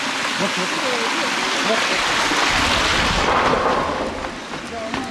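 Rushing water of a rocky mountain stream, a steady hiss that grows louder toward the middle and fades again.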